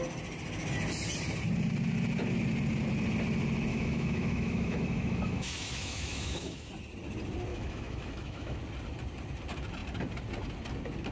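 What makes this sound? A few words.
train horn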